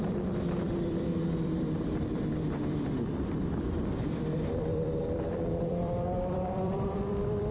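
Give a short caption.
BMW S1000RR inline-four sportbike engine running through an Akrapovic full exhaust system, under way inside a road tunnel.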